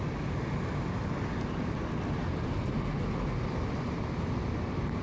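Steady city traffic noise: a continuous low rumble of road vehicles with no distinct events.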